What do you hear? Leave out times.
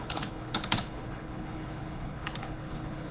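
Computer keyboard keys tapped in short, irregular clusters of a few strokes each, over a steady low hum.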